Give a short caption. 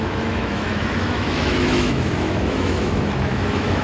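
Several hobby stock race cars running laps on a dirt oval. The engines drone steadily, and their note rises and falls in loud swells several times as cars pass close by.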